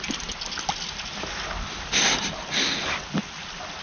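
Two short splashes from a small hooked trout thrashing at the surface as it is reeled in and lifted out of the water, followed by a light knock.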